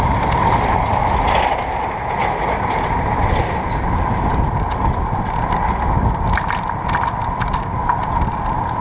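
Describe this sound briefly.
Riding noise from a camera mounted on a moving bicycle: wind rumbling on the microphone, mixed with many small rattling clicks and a steady high hum.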